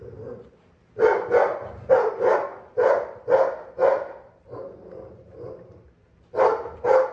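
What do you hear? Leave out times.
A dog barking in short runs of several sharp barks.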